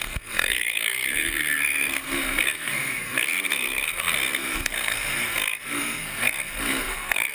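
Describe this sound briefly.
Motocross bike engine at race pace, revving up and falling back again and again as the throttle opens and closes.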